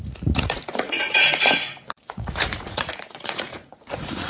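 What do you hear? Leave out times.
Plastic grocery bags and packaging crinkling and rustling as groceries are unpacked, in irregular bursts with short lulls.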